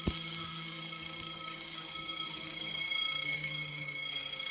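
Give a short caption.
Level crossing warning bell ringing loudly and continuously as the barriers lower.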